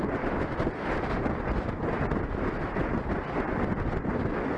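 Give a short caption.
Wind buffeting the microphone of a camera on a racing bicycle moving at race speed in a pack: a loud, steady rushing noise.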